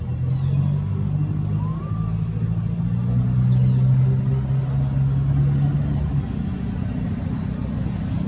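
A motor engine running steadily, a low pitched hum that shifts pitch a couple of times and fades back about two-thirds of the way through. A short high chirp sounds about three and a half seconds in.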